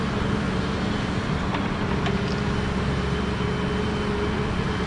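An engine running steadily: a low, even hum with a few faint knocks.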